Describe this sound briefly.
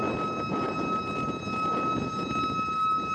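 A vehicle horn sounding continuously on one steady high note, stuck on, over a rushing noise that swells and fades.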